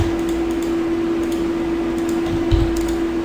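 A few faint clicks of a computer mouse and keys over a steady hum and faint hiss.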